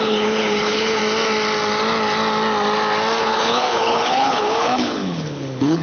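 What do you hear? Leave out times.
Compact diesel pulling tractor's engine running hard at high, steady revs while dragging a weight sled.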